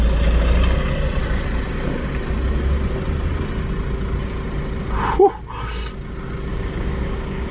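Steady low background rumble, with one short exclamation falling in pitch about five and a half seconds in, followed by a breathy exhale.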